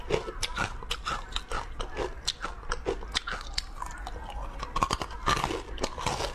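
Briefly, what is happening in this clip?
Close-miked biting and chewing of crunchy corn crisp bars made of pressed puffed corn, with dense rapid crackling crunches throughout.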